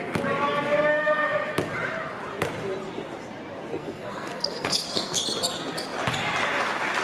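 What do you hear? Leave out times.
Basketball game sounds in a gymnasium: a ball bouncing on the court floor again and again amid players' and spectators' voices calling out.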